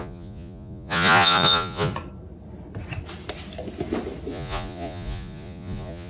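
A metal spoon clinking and scraping against a ceramic mug for about a second, with a brief ringing note, then a few faint knocks.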